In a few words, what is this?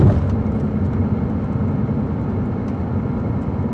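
bus engine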